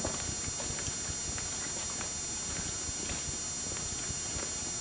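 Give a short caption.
Scattered, irregular footsteps and small knocks on debris-covered floors, over a steady hiss.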